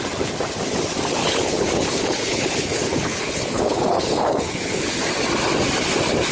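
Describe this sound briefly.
Ocean surf breaking and washing over a rocky reef flat, mixed with wind buffeting the microphone.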